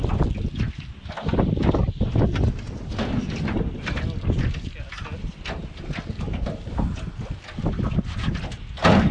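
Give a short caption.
Wind rumbling on the microphone, with frequent small knocks and rattles from a cast net being gathered and handled in an aluminum jon boat.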